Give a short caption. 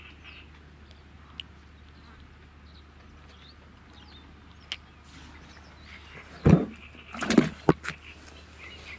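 Small birds chirping and twittering steadily in the background.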